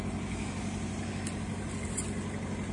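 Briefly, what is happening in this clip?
A small cabin cruiser's engine idling steadily while the boat is pushed off from the bank.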